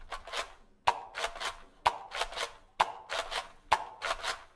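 Nerf blaster firing foam darts in a steady rhythm: a sharp snap about once a second, each followed by a couple of lighter clacks.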